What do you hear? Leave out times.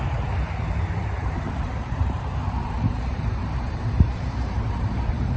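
Outdoor rumble, mostly wind buffeting the microphone.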